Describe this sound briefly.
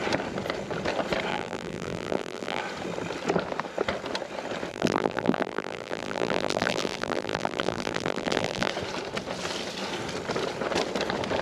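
Mountain bike riding over rough, wet ground: steady tyre noise with the rattling clatter of the bike and many sharp knocks from stones and roots.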